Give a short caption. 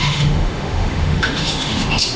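Metal spoon stirring liquid in a white ceramic bowl, clinking against its sides in scattered, irregular clinks over a steady background rush.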